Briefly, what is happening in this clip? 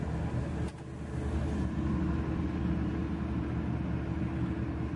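Cincinnati mechanical plate shear running with its electric drive motor and flywheel turning: a loud, steady machine hum.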